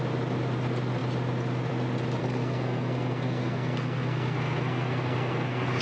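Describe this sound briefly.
Cabin drone of a turboprop airliner in cruise: the engines and propellers run steadily, a loud low hum with a constant tone over airflow noise.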